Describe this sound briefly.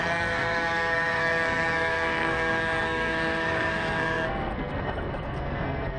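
Superkart's two-stroke racing engine running flat out at high revs, with wind rush.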